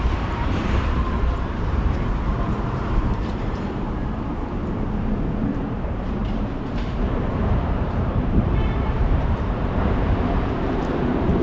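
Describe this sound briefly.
City street traffic noise: a steady low rumble of passing vehicles.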